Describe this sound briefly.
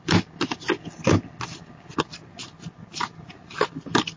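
2015 Donruss soccer trading cards being flicked through in a hand-held stack: about ten short, soft clicks and flicks of card stock, scattered unevenly.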